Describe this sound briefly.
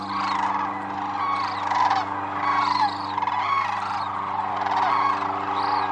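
A large flock of sandhill cranes calling: a dense, continuous chorus of many overlapping calls.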